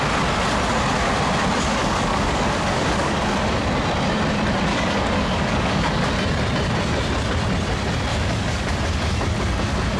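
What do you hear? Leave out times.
A train rolling past, a steady heavy rumble with the clatter of its wheels on the rails throughout.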